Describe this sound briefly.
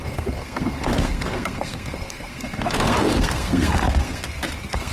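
Camcorder being handled and pushed through dry brush and leaf litter into a den.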